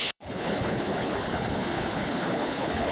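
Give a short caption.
Steady rushing of a tall waterfall, a continuous hiss of falling water.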